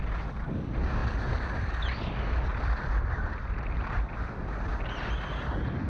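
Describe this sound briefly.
Wind buffeting a GoPro Hero 5's microphone while skiing fast downhill, with skis scraping over hard-packed snow; the hiss swells with each turn.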